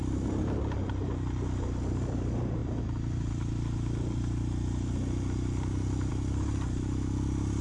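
ATV engine running steadily as it is ridden along, its pitch holding even with no revving.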